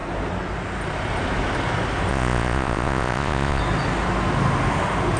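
Steady rushing background noise that grows slightly louder over a few seconds, with no distinct events.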